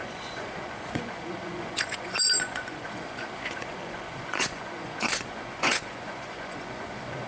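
Zippo lighter being handled, metal on metal: a few light clicks, then a sharp click with a brief metallic ring nearly two and a half seconds in, followed by three short scraping strokes about two-thirds of a second apart.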